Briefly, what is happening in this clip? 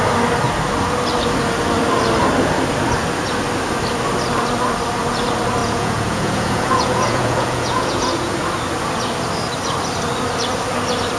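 Honeybees buzzing steadily as they forage on the flowering catkins of a goat willow.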